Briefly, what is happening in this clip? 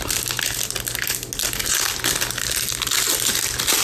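Crinkly plastic wrapping being handled and crumpled by hand in several bouts of crackling, with short pauses between.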